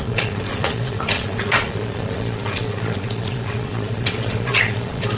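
Silicone spatula stirring a thick, wet chicken and cream of mushroom mixture in a stainless steel bowl: wet squelching with scattered sharp clicks of the spatula against the bowl, the loudest about one and a half seconds in. A steady low hum runs underneath.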